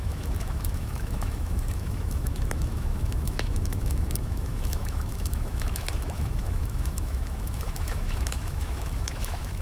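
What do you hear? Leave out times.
A fire crackling, with frequent irregular sharp pops and snaps, over a steady bed of running, trickling water with a low rumble beneath.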